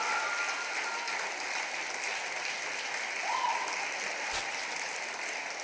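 Theatre audience applauding steadily at a curtain call, with one voice in the crowd calling out briefly about three and a half seconds in.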